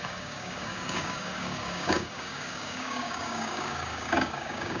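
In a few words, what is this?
reciprocating saw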